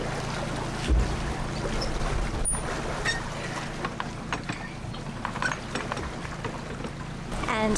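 Canal lock paddle gear being wound up with a windlass, its rack and ratchet pawl clicking irregularly, over steady wind rumble on the microphone with a low thump about a second in. A voice comes in near the end.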